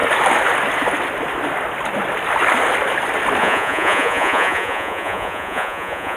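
Sea water washing and lapping against the concrete blocks of a breakwater: a steady rushing wash that swells and eases gently.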